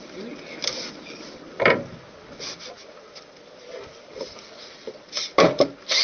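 Scattered knocks and clatters of parts and tools being handled on a fibreglass boat deck during an anchor windlass fit-out, the loudest a sharp knock near the end followed by a short scraping rustle.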